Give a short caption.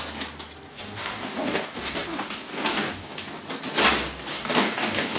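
Puppies scrambling in and out of a large dog food bag: the bag's crinkling and rustling comes in irregular crackles as they push through it.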